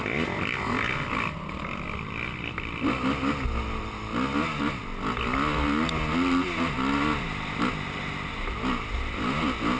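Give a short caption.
Dirt bike engine revving up and down as the bike rides a rough trail, its pitch rising and falling with the throttle, with frequent short knocks and rattles from the bumps.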